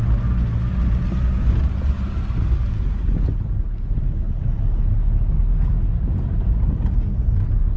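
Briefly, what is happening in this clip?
Open safari jeep driving along a forest track.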